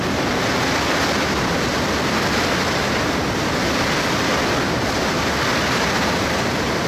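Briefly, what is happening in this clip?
Steady vehicle noise: a constant low engine drone under an even rush of wind.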